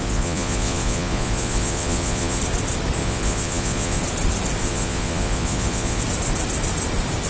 Soundscapes > Nature
Subject : Ambience recording of Gergueil, at the start of "Brame" season (Stags shouting). My uncle saw some that boars digged a fair bit around fields and so I was trying to record that. Date YMD : 2025 September 07 19h53 Location : Gergueil 21410 Bourgogne-Franche-Comté Côte-d'Or France. GPS = 47.23784608300959, 4.822730587340072 Facing NW. Hardware : Zoom H2n with a sock as a windcover. Held up in a tree using a Smallrig magic arm. Weather : Processing : Removing 1 gain on side channels. Trimmed and normalised in Audacity. Notes : That night, I recorded with 4 microphones around the village.